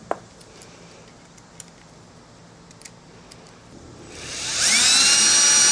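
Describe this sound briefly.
Cordless drill running.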